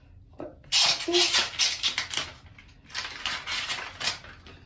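Clear plastic false-eyelash packaging being handled and opened: two bursts of crinkling, clattering plastic, each a second or so long.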